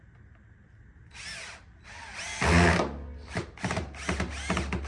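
DeWalt cordless drill working into the wooden rail frame: a short burst about a second in, then from about two seconds a run of short trigger pulls, the motor whine rising and falling with each pull.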